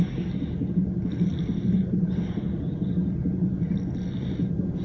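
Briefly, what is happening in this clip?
Fetal heart monitor's Doppler speaker sounding the baby's heartbeat as a steady pulsing whoosh.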